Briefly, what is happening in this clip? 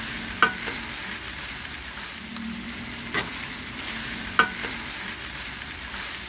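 Pork igado sizzling in a skillet as a metal spoon stirs it, with a few sharp clinks of the spoon against the pan.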